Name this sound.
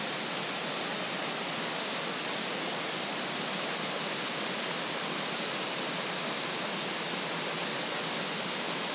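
river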